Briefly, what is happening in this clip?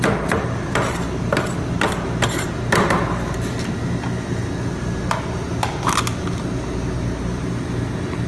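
Two metal spatulas chopping cream-filled biscuits on a steel rolled-ice-cream cold plate.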